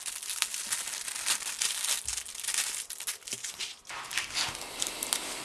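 Clear plastic packaging crinkling faintly, with small crackles, as hands unroll and smooth out a strip of sealed bags of diamond-painting drills.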